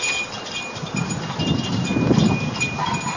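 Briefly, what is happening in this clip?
Metallic chime-like tinkling in two spells.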